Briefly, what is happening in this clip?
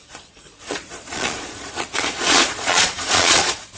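Sheet of packing paper rustling and crinkling as it is pulled out of a wooden box.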